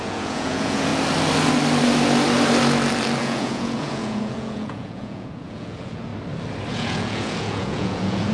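A pack of factory stock dirt-track race cars at full throttle on the restart after a caution. Their engines swell to a peak about two to three seconds in, fade, then build again near the end as the cars come back around.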